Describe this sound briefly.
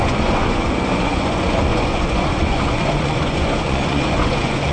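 Car driving on a wet road, heard from inside the cabin: steady engine hum and road noise.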